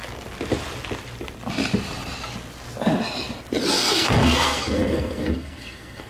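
Playback of a 45 rpm record of a live arm-wrestling match: voices straining and shouting, with one heavy thud about four seconds in that is the loudest sound, over a steady low hum. The recording cuts off abruptly at the end.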